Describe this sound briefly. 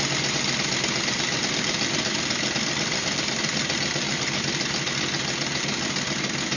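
Five Stuart model steam engines running together on compressed air: a fast, even clatter of exhaust beats over a steady hiss of escaping air.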